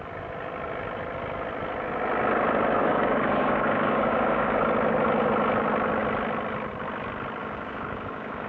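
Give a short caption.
Engines of road-building machinery, a crawler bulldozer and a dump truck, running under load.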